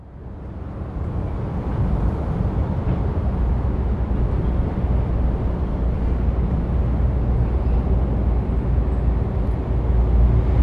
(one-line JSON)
{"title": "光復路二段2巷, East Dist., Hsinchu City - next to the highway", "date": "2017-09-15 04:09:00", "description": "Early in the morning next to the highway, Zoom H2n MS+XY", "latitude": "24.79", "longitude": "121.01", "altitude": "61", "timezone": "Asia/Taipei"}